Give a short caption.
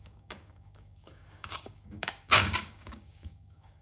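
A kitchen knife at work on sweets: scattered taps and clicks.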